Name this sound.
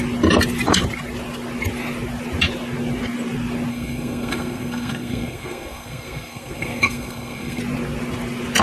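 hand tools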